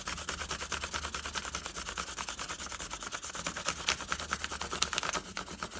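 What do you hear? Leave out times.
Side of a coloured pencil rubbed fast back and forth over thin paper laid on a textured object, a quick steady run of scratchy strokes as a texture rubbing builds up.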